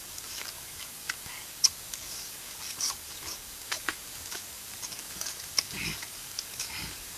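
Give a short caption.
A large knife paring the peel off green fruit: scattered small clicks and scrapes as the blade bites into the rind.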